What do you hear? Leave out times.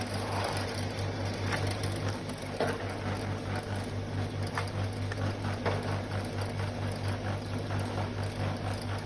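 Paper pencil making machine running: its electric motor and roller hum steadily at a low pitch, with occasional sharp clicks and knocks from the mechanism.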